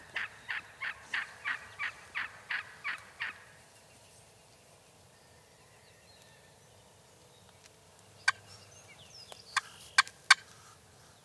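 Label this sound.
turkey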